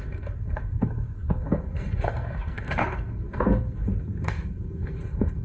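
A smartphone's cardboard retail box and its paper inserts being handled: scattered faint rustles, scrapes and small taps, the sharpest a couple of clicks about halfway through.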